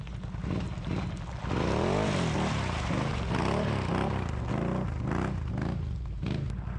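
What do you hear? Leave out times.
Can-Am Renegade 800 quad's V-twin engine revving up and down as it pulls away across wet ice, weaker while it is off at a distance.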